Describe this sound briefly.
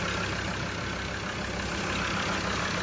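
Mazda BT-50 engine being started.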